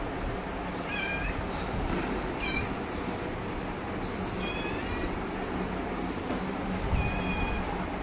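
Kitten meowing: four short, high-pitched meows a couple of seconds apart.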